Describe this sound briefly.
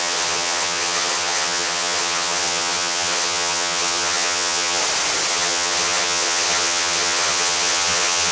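Tall mountain waterfall pouring down a rock face, heard close up from its plunge pool: a loud, steady rushing hiss.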